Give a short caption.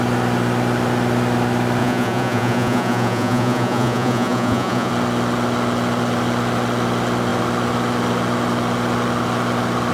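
Single-engine light aircraft's piston engine and propeller, heard from inside the cabin.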